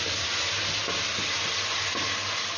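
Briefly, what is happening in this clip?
Ginger-garlic paste sizzling in hot oil in a metal kadai, a steady high hiss. Over it, a wooden spatula scrapes and knocks against the pan as the paste is stirred, in frequent irregular strokes.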